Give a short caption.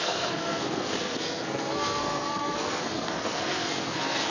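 Motorboat engine running steadily under way, with wind buffeting the microphone and water rushing along the hull.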